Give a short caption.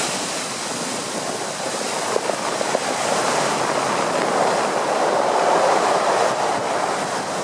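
Storm surf crashing at high tide against a sea wall and timber groynes and washing over shingle, with strong wind buffeting the microphone.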